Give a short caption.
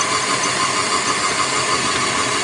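1979 Kenwood Chef A901E stand mixer running on speed 1, its motor giving a steady whine as the flexi beater works through cake batter. A few brief knocks sound over it.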